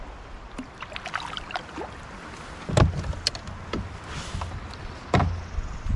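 Paddling on a river: small splashes and drips from the paddle over a steady wash of water, with two louder thumps, one about halfway through and one about a second before the end.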